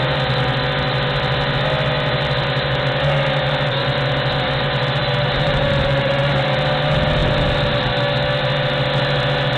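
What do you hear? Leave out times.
WLToys Q222G quadcopter's motors and propellers whirring steadily in flight, heard close up from the drone's own onboard camera, with a loud whine that wavers slightly in pitch as it manoeuvres.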